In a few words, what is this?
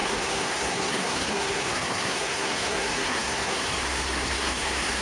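train coaches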